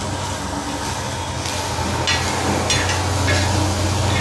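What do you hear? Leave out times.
Steel spatula stirring and scraping roasted green chillies, garlic and peanuts across a hot tawa.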